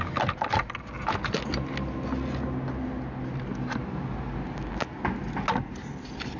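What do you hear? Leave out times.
Plastic clicks and rattles from hands handling a car's steering-column combination switch and clock spring housing.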